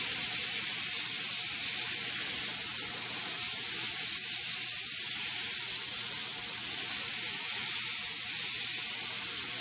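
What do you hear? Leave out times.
Air-powered siphon-cup spray gun hissing as it sprays finish onto furniture, in two long passes.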